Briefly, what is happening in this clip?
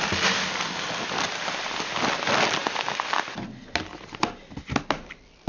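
Chick starter crumble being poured from its feed bag into a plastic bucket: a long rush of pouring grains with the bag crinkling.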